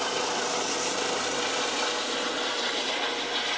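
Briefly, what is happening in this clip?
Eurocopter EC135 air-ambulance helicopter climbing away low overhead after take-off.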